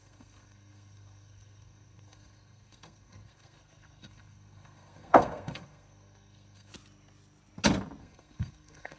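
Rough-sawn lumber boards being loaded onto a wooden utility trailer: a loud wooden clatter a little past halfway as a board lands on the stack, then a second sharp bang near the end. A low steady hum underneath.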